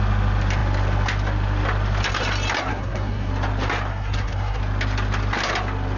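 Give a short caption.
A Kubota tractor's diesel engine running steadily while its loader grapple crushes a thin aluminum ladder, with many sharp crunches and clanks of bending and snapping metal at irregular moments.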